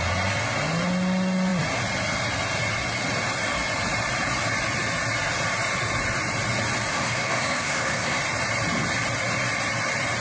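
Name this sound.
cow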